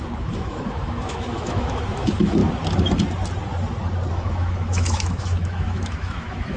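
Wind and choppy water around a kayak, with scattered light clicks and rattles of fishing tackle being handled and a louder knock about two seconds in. A low steady hum runs from about two and a half to five and a half seconds in.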